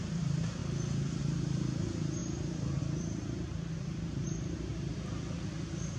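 A steady low mechanical hum over constant background hiss.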